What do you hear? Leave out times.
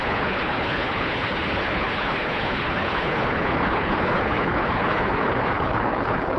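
Steady wind rush on the onboard camera microphone of a flying E-flite A-10 Thunderbolt II RC jet, with the faint steady whine of its 64 mm electric ducted fans beneath it.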